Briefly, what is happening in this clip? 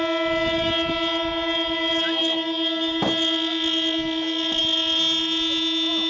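A loud, steady horn-like tone, held at one unchanging pitch without a break.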